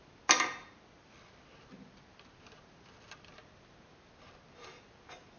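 A sharp clack with a short ring about half a second in, then scattered light clicks and taps as the broken pliers and their snapped-off handle piece are handled on a steel block.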